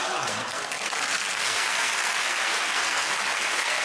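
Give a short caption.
Studio audience applauding, a steady, dense clapping throughout.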